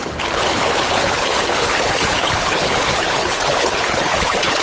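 Shallow stream running over stones, a steady rush of water.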